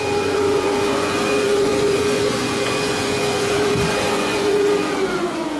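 Kirby G4 upright vacuum running on carpet with a steady motor whine. About five seconds in it is switched off and the motor winds down, its pitch falling.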